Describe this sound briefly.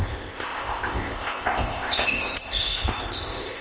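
A table tennis rally in a sports hall.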